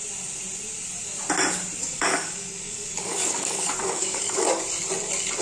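Sugar and water being stirred in a kadai to make sugar syrup: a utensil knocks sharply against the pan twice, then scrapes around it in repeated stirring strokes.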